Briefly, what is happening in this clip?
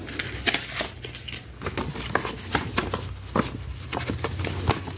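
Folded paper leaflet and plastic packaging crinkling as they are picked up and handled, in a run of irregular sharp rustles and crackles.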